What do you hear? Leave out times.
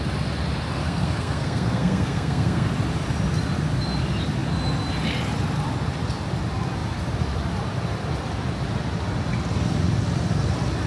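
Steady city street ambience dominated by the low rumble of road traffic going by, with people's voices faintly in the mix.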